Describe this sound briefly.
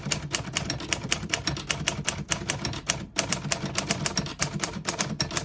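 1947 Smith-Corona Clipper manual portable typewriter being typed on: a rapid, even run of key strikes.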